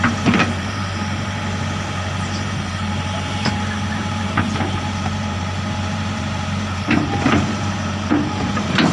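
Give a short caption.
Crawler excavator's diesel engine running steadily, with several sharp metal clanks from the steel track links and bucket while the thrown track is being refitted.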